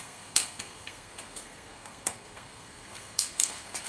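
Pliers clicking and snapping as a blue quick-splice wire connector is squeezed shut onto wiring. A sharp click comes at the start, then several more, two close together near the end.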